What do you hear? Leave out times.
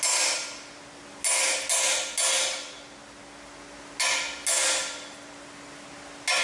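Hammer striking a bearing driver to drive a new axle bearing into the axle tube of a Ford 8.8-inch rear end.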